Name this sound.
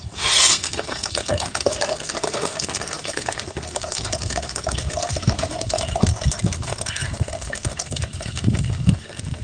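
pouring liquid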